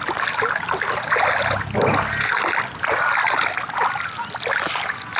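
Water sloshing and swishing in irregular strokes as a person wades through shallow river water and moves a bamboo-framed lift net in it.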